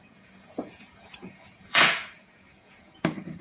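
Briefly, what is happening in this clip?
Water poured from a glass bottle into a paper-lined plastic funnel, mostly faint.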